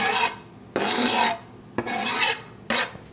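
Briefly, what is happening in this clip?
Hands rubbing thyme leaves together over the soup pot to crumble them in.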